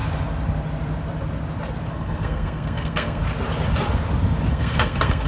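Demolition excavator working on a brick building: its engine runs with a low steady rumble while sharp knocks and cracks of breaking masonry and debris sound a few times, the loudest a little after four and a half seconds in.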